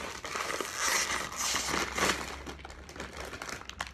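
Plastic Kit Kat wrapper crinkling and rustling as it is handled, loudest about a second in and again around two seconds in.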